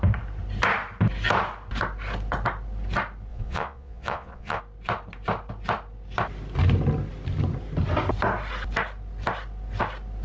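A chef's knife chopping yellow courgettes on a wooden cutting board: a steady run of sharp knocks against the board, about two to three a second.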